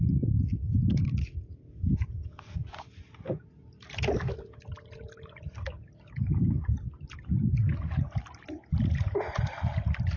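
Sea water slapping and sloshing against the side of a small boat in irregular low splashes, with a few small knocks.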